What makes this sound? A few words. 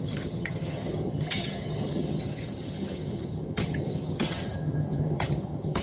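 chopping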